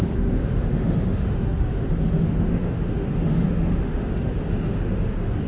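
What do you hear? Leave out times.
Urban ambience.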